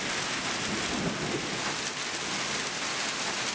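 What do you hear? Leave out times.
Hailstorm: hail and heavy rain pelting down as a dense, steady hiss.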